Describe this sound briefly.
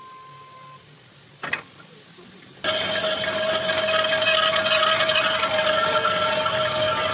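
Several sharp metal knocks and clanks while the rotavator gearbox housing is set up in the lathe's four-jaw chuck.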